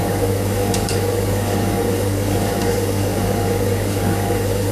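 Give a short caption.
Miele EurostarSC dishwasher humming steadily as its programme starts, with a few faint double clicks.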